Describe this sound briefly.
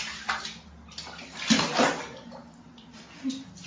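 Water splashing and running in irregular surges.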